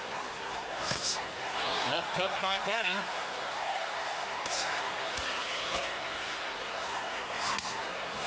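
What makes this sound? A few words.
boxing crowd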